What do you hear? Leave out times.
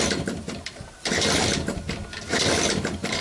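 Minsk motorcycle's two-stroke single being kick-started over and over without catching.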